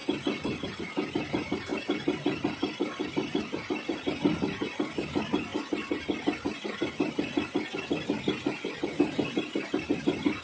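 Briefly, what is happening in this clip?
Large engine lathe running, its chuck spinning while a single-point tool faces a metal bevel pinion blank. The cut and machine make a steady, fast, even pulsing.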